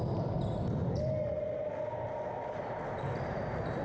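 Basketball game on a wooden court in a large sports hall: the ball bouncing on the floor amid players' movement, with short high sneaker squeaks in the first second or so.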